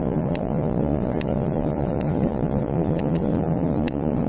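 Steady noise on an Airbus A380 flight deck, the mix of engine, airflow and air-conditioning sound, with several faint, sharp ticks at irregular intervals.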